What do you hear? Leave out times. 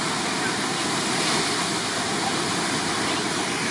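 Steady rushing of churning whitewater from the Eisbach river's standing surf wave.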